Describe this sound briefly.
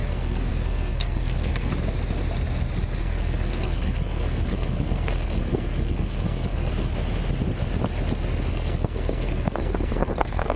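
Fishing boat's engine droning steadily under a wash of wind on the microphone and water splashing along the hull, with a few brief knocks.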